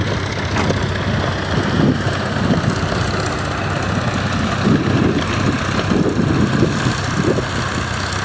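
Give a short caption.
De Havilland Tiger Moth biplane's Gipsy Major engine droning steadily in flight, with heavy wind buffeting on the microphone.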